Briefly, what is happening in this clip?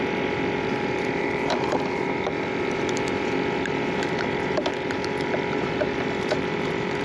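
Steady machine hum holding several constant tones, with scattered light clicks and taps over it.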